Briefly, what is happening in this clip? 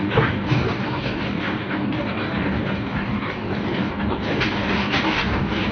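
Labrador retriever romping in play, its paws scuffling and clicking irregularly on a bare concrete floor, over a steady low hum.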